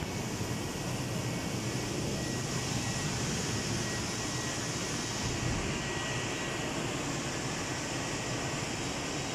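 Steady machine whir and hiss of a roll printing line for membrane switch keypad circuits running, with no distinct strokes or rhythm.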